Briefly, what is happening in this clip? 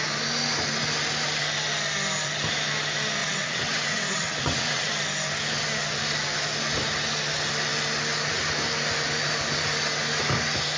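Angle grinder running steadily with a cutting disc biting into rusty steel.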